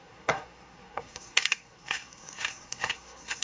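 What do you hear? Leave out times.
Food prep in a glass bowl: a kitchen knife and utensils tap and scrape against the glass as chopped onion and cherry tomatoes go in, with scattered light clicks and one brief ringing tap.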